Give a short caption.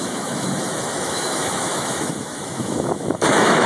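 Steady rain.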